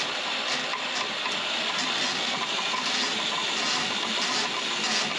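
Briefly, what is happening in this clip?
Drum drain-cleaning machine spinning its cable into a sink drain, first in short, irregular bursts with pauses between them.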